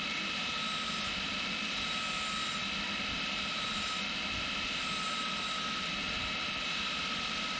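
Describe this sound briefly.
Belt grinder running with steel pressed against the abrasive belt, throwing sparks: a steady grinding hiss over the motor's whine.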